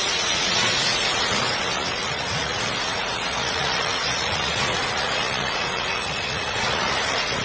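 Heavy rain pouring down, a steady even hiss with a low rumble underneath.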